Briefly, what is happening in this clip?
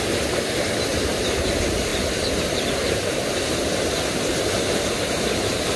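Steady rushing of a shallow river's current flowing past, an even wash of water noise with no breaks.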